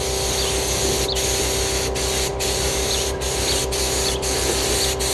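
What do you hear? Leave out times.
HVLP spray gun hissing as paint is sprayed on in passes.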